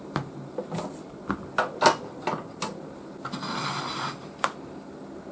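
Light clicks and taps of small hand tools and parts being put down and handled on a workbench mat, with a short rustling scrape about three and a half seconds in.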